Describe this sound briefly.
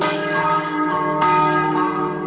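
Three bronze church bells in E-flat, cast by De Poli in 1947, struck rapidly by hand with the bells held still: a Friulian scampanotata, with quick strokes on top of continuous, overlapping ringing.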